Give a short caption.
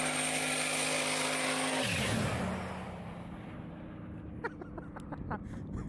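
Turbocharged LS V8 pickup accelerating hard on drywall-screw-studded tires.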